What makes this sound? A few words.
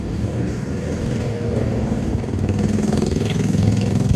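engine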